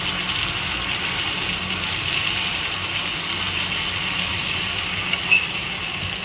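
Rawa (semolina) uttapam batter sizzling steadily in hot oil on a nonstick pan over a medium flame while a ladle spreads it, with one brief tap about five and a half seconds in.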